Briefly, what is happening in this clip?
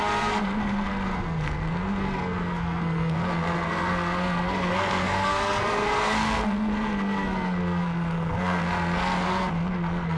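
Simca 1000 rally car's rear-mounted four-cylinder engine running hard, heard from inside the cabin, its revs climbing and dropping again and again through gear changes and bends.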